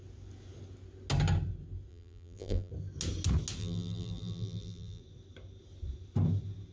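Bialetti Brikka moka pot set down on a gas stove's cast-iron grate with a loud metallic clunk, then a quick run of sharp igniter clicks as the burner lights, followed by the faint steady hiss of the gas flame. Another knock comes about two-thirds of the way through as the burner knob is turned down.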